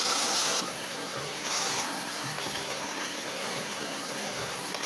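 Steady rushing of stream water flowing past, an even hiss with a single faint click near the end.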